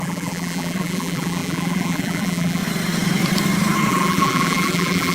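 Motorcycle engine running nearby: a steady low hum that grows a little louder in the second half, with a faint thin whine joining about halfway through.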